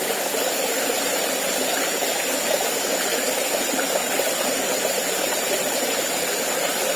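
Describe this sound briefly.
A small rocky forest stream trickling and splashing over stones into a pool, a steady even rush of water.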